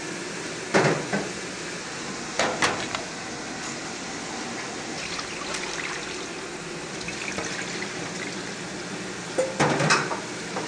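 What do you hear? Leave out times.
Stainless-steel kitchenware clanking and scraping while a perforated metal plate is set into a steel pot and water is ladled into a wide, shallow steel pan. Sharp metal clanks come at intervals over a steady hiss.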